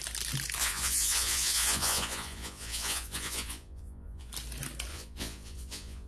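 Foil trading-card booster pack crinkling loudly as it is torn open and the cards are pulled out, for about four seconds. Then it goes quieter, with a few soft clicks from the cards being handled.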